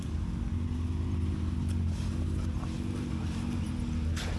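Off-road vehicle engine running at low, near-idle revs, a steady low hum that wavers gently in pitch as the machine creeps along. A single short click comes near the end.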